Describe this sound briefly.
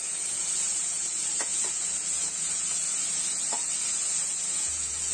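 Sliced onions frying in oil in a stainless steel pressure cooker, a steady sizzle, with scattered clicks and scrapes as a perforated steel ladle stirs them against the pot.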